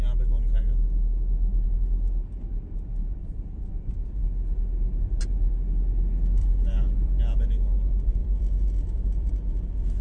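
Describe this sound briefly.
Steady low rumble of road and engine noise heard from inside a car's cabin while cruising on an expressway.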